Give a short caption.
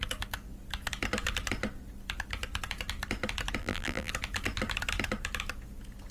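Typing on an NK65 Milkshake Edition 65% mechanical keyboard fitted with Ethereal Panda tactile switches lubed with Tribosys 3203.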